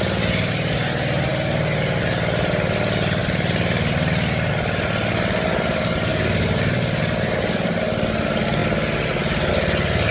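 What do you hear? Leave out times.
A motorboat's engine running at a steady speed, a constant low hum over an even hiss.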